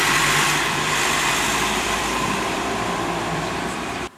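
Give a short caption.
Road traffic: steady vehicle noise from the street below.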